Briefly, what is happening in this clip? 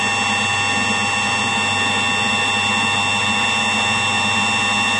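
An MD-50 dispensing machine's magnetic-coupling gear pump and motor run with a steady whine while pumping liquid soap into a bottle.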